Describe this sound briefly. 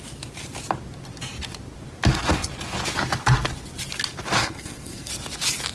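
Hands breaking and crumbling a dry, crunchy pressed-powder block: irregular crisp crunching and crackling. Louder snaps come now and then as chunks break off.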